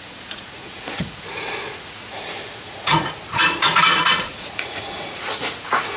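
Sharp light clicks and taps of small metal hand tools being handled, scattered at first, with a quick run of louder clicks a little past the middle and a few more near the end.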